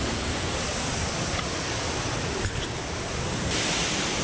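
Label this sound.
ambient noise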